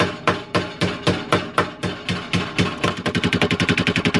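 Small hammer tapping lightly along a sheet-steel lip clamped over angle iron, folding the lip over by hand. The blows are even, about four a second, and quicken to a fast run of about eight a second about three seconds in.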